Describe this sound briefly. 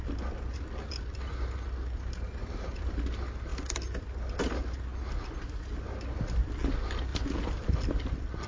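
Bicycle being ridden along a park path: a steady low rumble from the moving bike.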